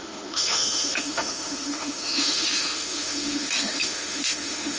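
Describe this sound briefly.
Sliced onions sizzling in hot ghee in an aluminium pressure cooker while a steel ladle stirs and scrapes the pot.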